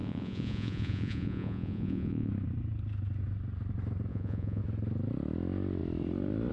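MRF 140 RC Big pit bike's 140 cc single-cylinder four-stroke engine running steadily, then revved up and down several times near the end.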